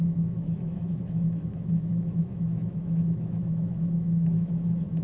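A steady low hum with no speech over it: the recording's constant background hum.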